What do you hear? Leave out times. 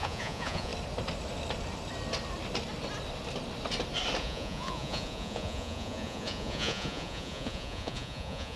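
Train cars rolling along the track: a steady rumble with scattered sharp clicks and knocks from the wheels on the rails.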